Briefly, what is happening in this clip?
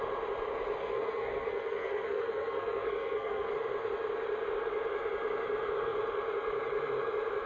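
O-scale model of an Electroputere A-558 diesel locomotive running.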